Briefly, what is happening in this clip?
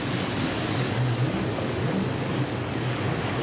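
Ocean surf washing onto a beach, a steady loud rush, with an uneven low rumble underneath.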